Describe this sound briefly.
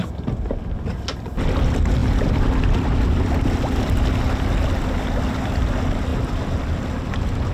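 A tender's 60 hp outboard motor running as the inflatable boat pulls away, with water churning behind it.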